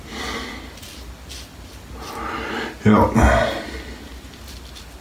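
Mostly quiet, with a man saying one short word, "yep", about three seconds in, and only faint soft noises around it.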